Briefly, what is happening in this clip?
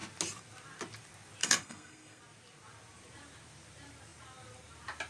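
Ladle knocking against the rim and sides of a metal cooking pot while stirring noodle soup. There are a few sharp knocks.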